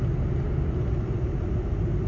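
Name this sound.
engine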